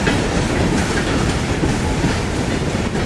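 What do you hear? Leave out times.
Coal train's freight cars rolling past at low speed, a steady rumble with steel wheels clicking over the rail joints.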